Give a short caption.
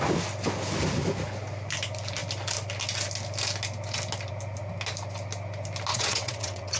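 Plastic shrink-wrap and a foil trading-card pack being torn open and handled.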